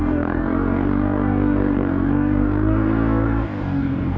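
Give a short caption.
Off-road vehicle's engine running under load, its revs rising and falling with the throttle.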